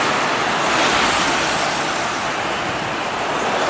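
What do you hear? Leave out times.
Busy road traffic close by.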